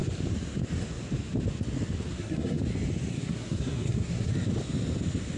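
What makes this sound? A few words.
wind, waves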